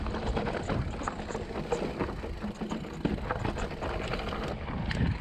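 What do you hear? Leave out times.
Mountain bike ridden over a dirt and rock trail: tyres crunching on the dirt, with frequent small rattles and knocks from the bike over bumps.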